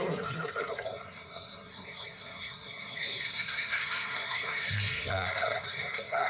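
Street traffic: a passing jeepney's engine rumble fades away at the start, and another vehicle's engine rumbles by about four and a half seconds in.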